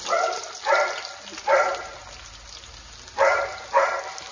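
A dog barks five times, three barks in the first two seconds and two more near the end. Beneath the barks, sliced onions sizzle steadily in hot mustard oil in a kadai.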